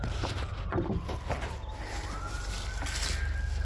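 A faint siren wailing, its pitch sliding slowly down and then climbing again a little after two seconds in. A sharp knock sounds about a second in, with a few lighter clicks.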